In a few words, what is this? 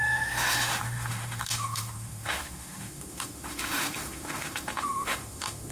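rooster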